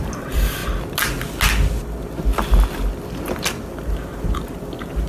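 Boiled crab leg shell being cracked and pulled apart by hand: two sharp cracks about a second in, among quieter scattered clicks.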